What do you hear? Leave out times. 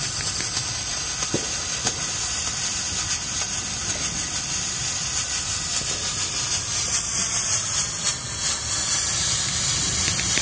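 Handheld yellow smoke flare burning with a steady hiss as it pours out smoke.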